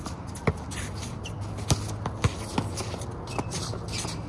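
Sneakers shuffling and scuffing on an outdoor asphalt basketball court, with three sharp thuds of a basketball bouncing in the first two and a half seconds, over a steady low hum.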